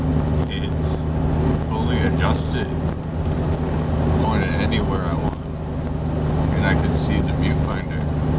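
Steady low drone of a 1998 Jeep Cherokee driving, engine and road noise heard from inside the cabin. A man's voice talks over it at intervals.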